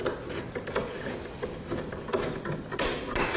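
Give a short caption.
Clamps being fitted and tightened to hold a wooden boat stem against a plywood form: irregular small clicks and knocks of metal and wood.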